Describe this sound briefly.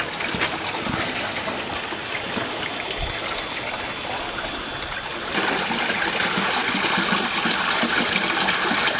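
Water running and trickling steadily.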